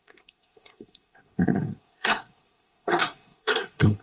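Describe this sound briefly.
Kitchen handling noises.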